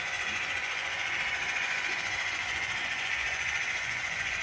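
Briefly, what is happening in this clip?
Long model-railway freight train rolling along the track: a steady rattling hiss of many small metal wheels on the rails.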